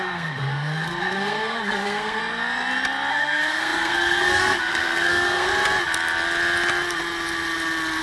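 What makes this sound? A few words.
motorcycle engine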